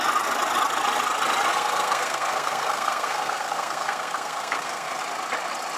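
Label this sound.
diesel locomotive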